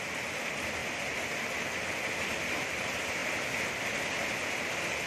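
Steady rain falling, an even hiss that starts abruptly just after the beginning and holds without a break.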